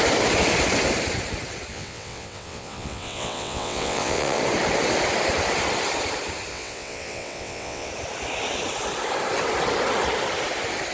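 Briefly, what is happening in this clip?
Sea waves breaking on a sandy beach and washing up the shore.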